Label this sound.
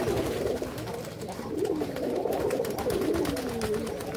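pigeon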